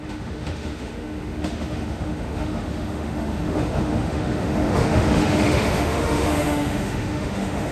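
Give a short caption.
Several WAG-7 electric freight locomotives passing close while working uphill.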